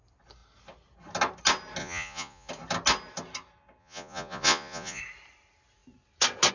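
Pin punch marking the hole positions in a metal panel: a series of sharp metallic strikes, the loudest a little past one, two and a half and four seconds in and two close together near the end, with lighter handling clicks and rattles between them.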